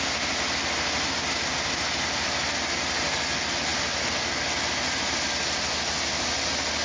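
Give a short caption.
Large sawmill band saw running steadily with a deep hum and a broad hiss while sawing a big trembesi (rain tree) log.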